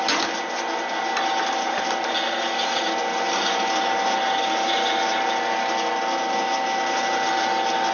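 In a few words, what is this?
drill press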